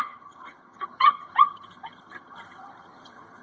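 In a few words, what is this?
dog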